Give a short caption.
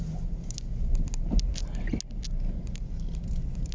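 Steady low rumble of a vehicle driving on a snow-covered road, heard from inside the cabin.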